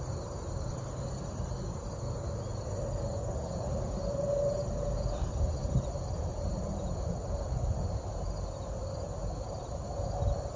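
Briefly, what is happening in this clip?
Steady chorus of insects: a continuous high-pitched trill in two bands, the lower one faintly pulsing, over a low uneven rumble.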